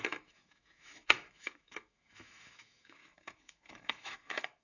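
Metal adapter fittings being handled in a hard plastic tool case: a sharp click about a second in, then scattered lighter clicks and knocks with a brief rustle, stopping near the end.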